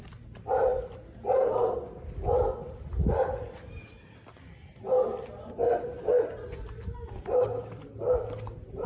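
A dog barking repeatedly, about ten barks, roughly one every three-quarters of a second, with a short break near the middle.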